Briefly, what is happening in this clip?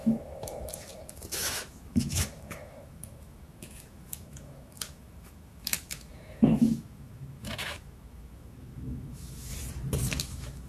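Paper and clear tape rustling and crackling in short, irregular bursts with a few soft knocks, as a small paper-and-tape figure is handled.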